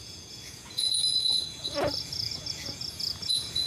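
Crickets chirping in a steady, finely pulsing high trill, with one short sharp click about one and a half seconds in.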